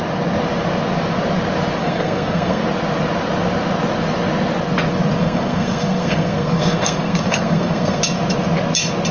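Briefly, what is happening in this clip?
Steady mechanical hum in a forge workshop, with occasional light metallic clinks of steel and tools.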